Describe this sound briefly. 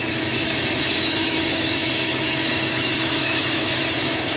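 Loaded coal hopper cars rolling across a curved steel trestle, their wheels squealing on the curve with several steady high tones over the constant rumble of wheels on rail.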